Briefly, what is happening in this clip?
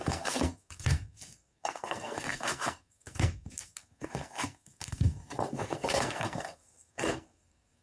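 A sealed box of 2020 Bowman baseball cards being unwrapped and opened by hand, its foil card packs taken out: tearing and crinkling of wrapping and foil with small taps of cardboard, on and off with short pauses.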